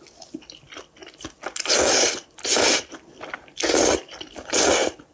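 Ramen noodles wrapped in seaweed slurped into the mouth in four noisy pulls about a second apart, starting about one and a half seconds in, with faint chewing clicks before them.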